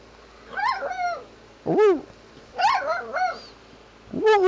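Puppy howling in short yowling calls, four in a row with pauses between, each rising and falling in pitch, the last one wavering up and down.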